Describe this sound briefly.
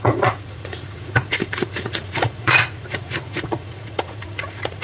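Kitchen handling sounds: scattered clicks and knocks as chopped tomato pieces are picked out of a plastic colander and dropped into a stainless steel mesh strainer.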